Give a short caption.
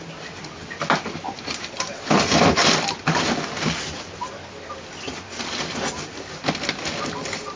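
Rustling and light knocks as clothes and cardboard snack boxes are handled and packed into a cardboard shipping box, in scattered bursts.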